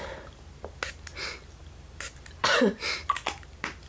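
Nasal spray squirted into a blocked nose: a few short hisses with sniffing and small clicks of the pump bottle, then a loud cough about two and a half seconds in as the spray runs back onto the palate.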